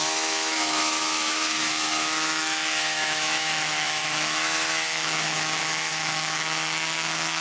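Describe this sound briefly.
Electric string trimmer running.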